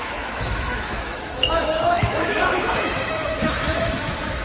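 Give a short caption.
Volleyball match in a large sports hall: a rally of sharp, echoing ball strikes as the ball is served, passed and hit, with players shouting short calls between the hits.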